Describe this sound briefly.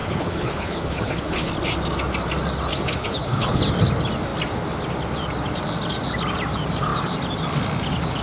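Small birds chirping and twittering in the background, scattered short high calls over a steady low outdoor rumble.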